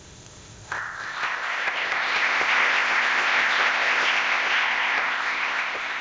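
Audience applauding: the clapping starts suddenly about half a second in, swells, then dies away near the end.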